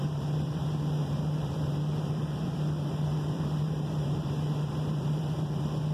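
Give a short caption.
Ship machinery running with a steady, unchanging low hum over a constant rushing noise.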